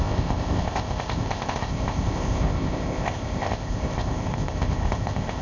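Wind buffeting the camera's built-in microphone while riding a 1980 Vespa 50 Special, with its small single-cylinder two-stroke engine running steadily under the wind noise.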